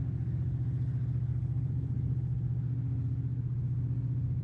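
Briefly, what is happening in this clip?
Metra MP36PH-3S diesel-electric locomotive engine running close by with a steady low drone.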